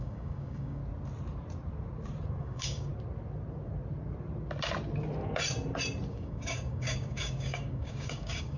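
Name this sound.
kitchen utensils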